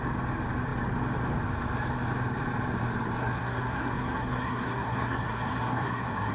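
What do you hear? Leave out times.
Diesel engine of heavy earthmoving machinery running steadily at a constant speed.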